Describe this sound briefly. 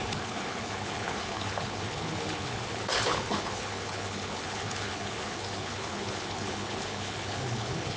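Lamb and freshly added chopped tomatoes frying in a pan with a steady sizzling hiss.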